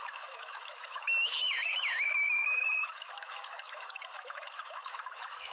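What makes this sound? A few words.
thrush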